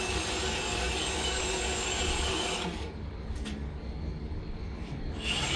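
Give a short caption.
Cordless drill running at speed as its bit cuts into a foam deer taxidermy form, a steady motor whine.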